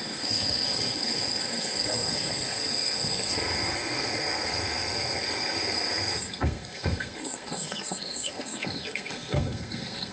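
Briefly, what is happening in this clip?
Countryside ambience.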